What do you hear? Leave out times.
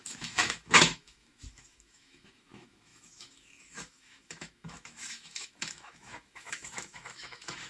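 Scissors cutting and scraping at packing tape on a cardboard box, with the cardboard rustling and creaking as it is handled.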